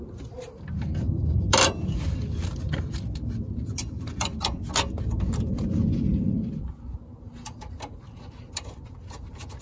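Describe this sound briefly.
Scattered small clicks, clinks and knocks of gloved hands fitting cable and hose clips and a connector on a car's front suspension strut.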